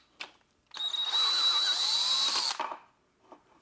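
Cordless DeWalt power driver with a socket, run in one burst of just under two seconds to back out a 3/4-inch hex head bolt from the bottom of a T10 four-speed transmission case. The burst is preceded by a couple of light clicks of the socket going onto the bolt.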